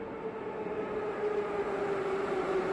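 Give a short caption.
Metro train's electric traction motors whining.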